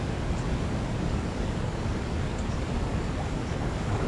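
Steady outdoor background noise: a low rumble and hiss with no single event standing out, and a few faint, very brief high chirps.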